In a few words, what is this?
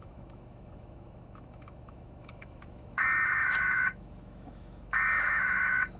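alarm beep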